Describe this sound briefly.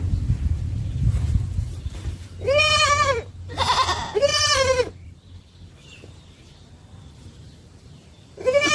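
Sheep bleating.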